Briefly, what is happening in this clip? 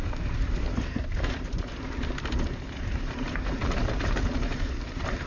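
Mondraker Crafty Carbon R electric mountain bike descending a dirt trail: steady wind buffeting the microphone with tyres rolling over dirt, and the bike rattling over bumps with occasional sharp knocks.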